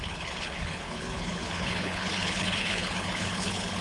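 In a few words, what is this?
diesel locomotive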